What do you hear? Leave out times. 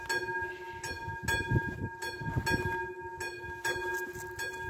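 Level-crossing warning bell ringing with rapid, evenly spaced strikes as the red warning lights flash.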